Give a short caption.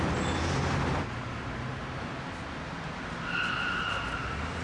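City road traffic noise.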